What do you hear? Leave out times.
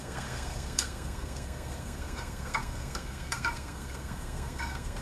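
Scattered small metallic clicks and taps: a T-handle hex key snugging screws and parts being handled on a CNC router kit's metal frame.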